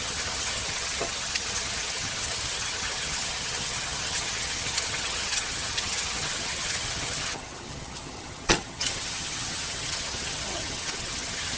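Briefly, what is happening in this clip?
Onions and potato strips sizzling steadily as they fry in oil in a wide pan.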